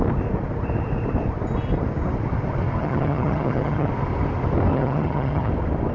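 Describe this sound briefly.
Suzuki Gixxer SF motorcycle's single-cylinder engine running at low town speed, mixed with wind rush on the camera's microphone and road noise.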